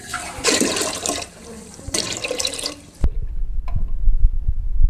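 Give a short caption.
Water sloshing and splashing in several short bursts as soaked rice is worked by hand in a steel pot.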